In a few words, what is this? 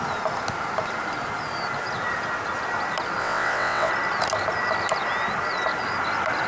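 jet airliner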